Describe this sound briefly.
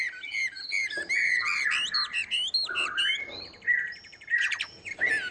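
Many small caged songbirds in an aviary chirping and calling over one another: a dense, continuous chorus of overlapping chirps and calls.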